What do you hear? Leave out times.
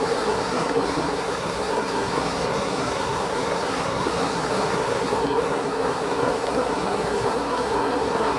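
Hobby spray booth's extractor fan running steadily: a constant humming drone with an even rush of air.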